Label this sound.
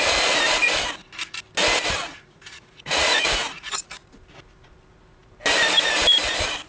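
mag drill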